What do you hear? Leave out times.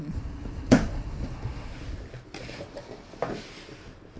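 Cardboard box being opened by hand, its flaps scraping and folding back.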